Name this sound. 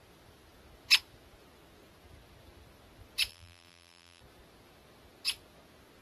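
bird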